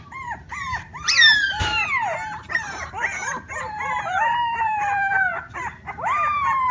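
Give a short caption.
Three-week-old Alaskan Klee Kai puppy howling and whining in a thin high voice. Long calls slide down in pitch.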